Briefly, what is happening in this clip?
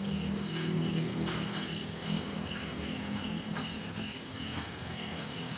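Night insects trilling in one continuous high-pitched drone.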